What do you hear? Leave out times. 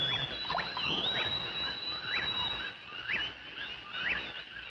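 Wild animal calls.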